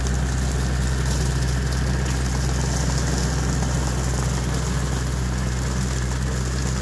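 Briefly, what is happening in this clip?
Kioti DK45SE tractor's diesel engine running steadily at constant speed as the tractor pulls a bush hog along the road, growing slightly fainter as it moves away.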